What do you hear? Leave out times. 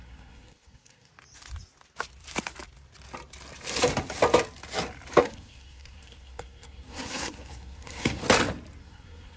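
Hands rummaging through a scrap pile, with plastic sheeting crinkling and loose junk clicking and clattering as an old rusty car amplifier is dragged out.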